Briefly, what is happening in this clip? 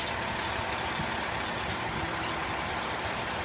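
Fire engine's diesel engine starting and running, driving the fire pump.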